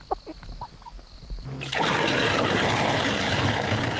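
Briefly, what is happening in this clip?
Water poured from a bucket into a hanging bucket-style chicken waterer, splashing in two stretches.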